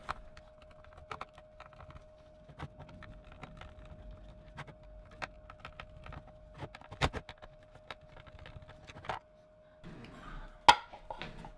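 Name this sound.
power drill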